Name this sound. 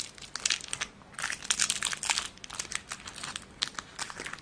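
paper liner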